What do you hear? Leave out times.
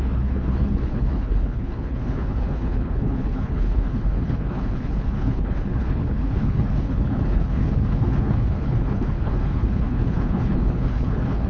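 Car driving on a city street, heard from inside the car: a steady engine and tyre rumble.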